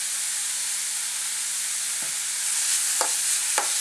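Chopped vegetables sizzling in oil in a metal kadai, a steady hiss; from about two seconds in a spatula clicks and scrapes against the pan about four times as they are stirred.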